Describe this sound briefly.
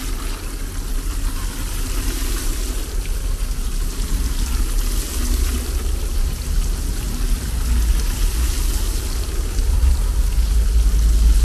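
Water spray falling like rain onto the soil, mulch and stones of a freshly planted pine's bed: watering it in. A steady hiss of falling drops with a low rumble beneath.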